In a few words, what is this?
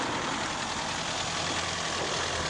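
car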